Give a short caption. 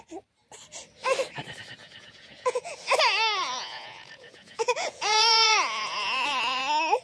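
A person crying and sobbing.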